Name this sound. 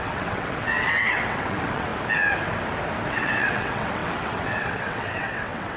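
animal call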